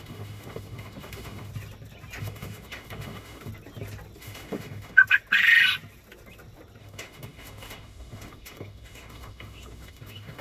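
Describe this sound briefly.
Quail pecking at a red nipple drinker on a plastic water bucket, faint light clicks over a steady low hum.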